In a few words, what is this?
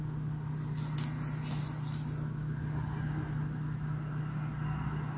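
room tone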